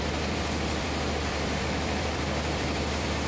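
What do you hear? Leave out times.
Band sawmill machinery running steadily with a loud low drone while the log is set in place.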